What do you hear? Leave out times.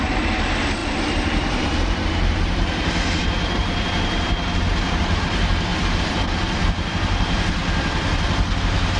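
Southern Railway six-axle diesel-electric locomotives, a three-unit lash-up led by No. 3228, running past.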